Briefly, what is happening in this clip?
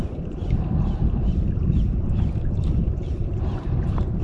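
Wind buffeting the microphone over water sloshing around a wading angler's legs on a shallow reef, a steady low rumble.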